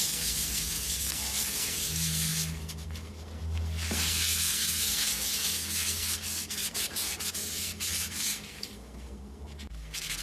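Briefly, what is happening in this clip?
A hand-held pad rubbing liquid finish onto a turned cherry and epoxy resin bowl, a soft scrubbing hiss that swells and fades with the wiping strokes.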